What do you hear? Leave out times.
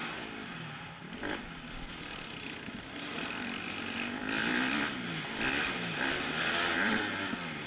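Dirt bike engine racing, heard close up from a camera on the bike, its pitch rising and falling over and over as the throttle opens and closes through corners and straights, with sharp knocks now and then.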